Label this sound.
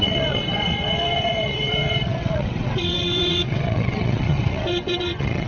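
car horn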